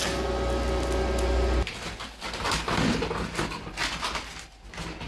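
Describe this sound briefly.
Stick (arc) welding of steel hex nuts.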